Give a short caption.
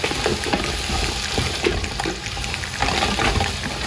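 Sliced shallots frying in hot oil, sizzling steadily, while a wooden spoon stirs them around a large aluminium pot with frequent irregular light scrapes and taps.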